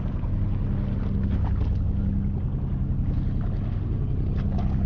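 Fishing boat's engine running at idle with a steady low hum, over wind and sea noise.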